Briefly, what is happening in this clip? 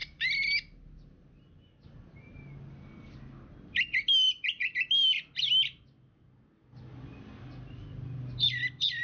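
Orange-headed thrush singing loud, short phrases of rapid notes. The first two phrases run downward in pitch.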